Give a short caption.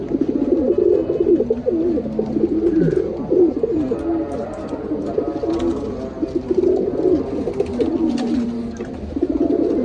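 Many domestic pigeons cooing steadily in a loft, with a few brief high chirps breaking in now and then.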